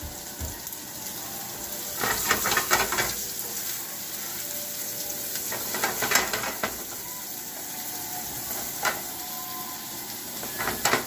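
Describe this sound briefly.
Chopped garlic and diced onion sizzling in butter in a frying pan, with a spatula scraping and stirring in the pan several times.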